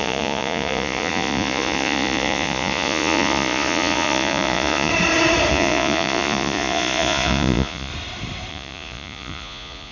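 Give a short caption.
Electric suburban train accelerating, its traction motors whining steadily higher in pitch over wheel-on-rail rumble.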